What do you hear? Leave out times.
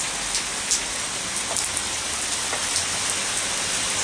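Steady rain falling on wet paving and into a stainless steel bowl of water: an even hiss scattered with many sharp ticks of single drops.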